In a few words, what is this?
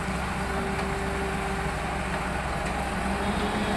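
excavator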